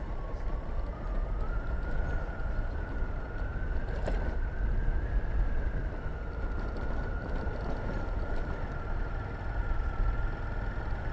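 Motorcycle engine running at a steady cruise on a dirt road, with heavy wind rumble on the microphone. A steady whine rides over it and rises a little about a second in.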